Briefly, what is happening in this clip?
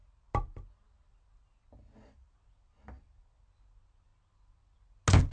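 Axe chopping wood.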